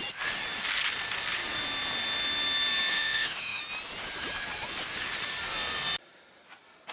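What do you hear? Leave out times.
Electric bench planer-thicknesser running with a high whine, its note dipping and recovering several times as pallet-wood paddle blanks are fed through and cut.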